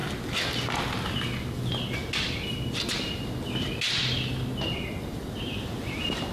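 Footsteps and sharp knocks and taps of a heavy truck steer wheel and tire being handled on a concrete shop floor, the loudest knock about three and a half seconds in. Short high chirping tones repeat faintly in the background.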